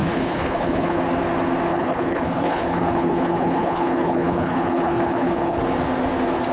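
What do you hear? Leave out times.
Shinano Railway 169 series electric multiple unit standing at the platform with a steady multi-tone hum from its onboard equipment.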